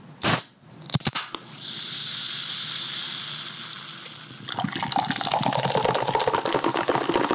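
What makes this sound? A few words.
soda can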